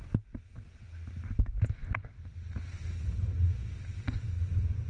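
Rigid inflatable boat running through ocean chop: a steady low rumble of wind buffeting the microphone, with several short knocks of the hull slapping the waves, a cluster of them a little past the middle.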